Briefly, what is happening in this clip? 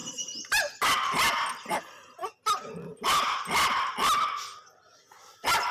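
Small fluffy dog barking loudly and repeatedly, short sharp barks in quick runs of two or three with brief pauses between.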